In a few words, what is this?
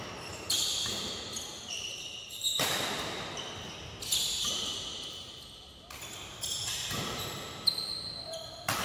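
badminton racket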